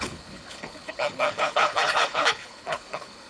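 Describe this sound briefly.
Backyard chickens clucking in short, repeated runs of calls.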